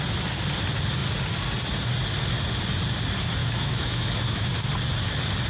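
Steady outdoor background: a low rumble and a thin, steady high-pitched drone, with a few faint clicks now and then.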